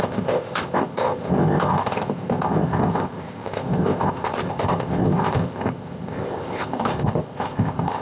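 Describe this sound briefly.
Irregular clicks, knocks and creaks of silicone office-chair casters being handled, with plastic parts clacking together and rubbing.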